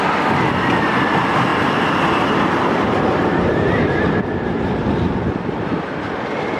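Steel roller coaster train running along its track close by: a loud, steady noise with wheel squeal tones that glide up and down, easing off somewhat about four seconds in.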